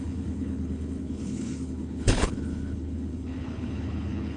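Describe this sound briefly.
A steady low rumbling drone.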